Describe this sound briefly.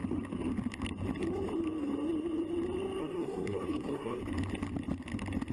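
A bike's motor running under load, its pitch rising and falling over and over as the bike speeds up and slows along a rough trail, with constant knocks and rattles from the ride.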